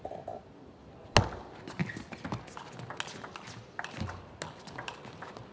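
Table tennis rally: the ball clicking off the bats and the table in quick, irregular succession, with one sharp loud hit about a second in. The rally stops shortly before the end.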